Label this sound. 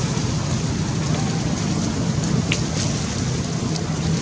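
engine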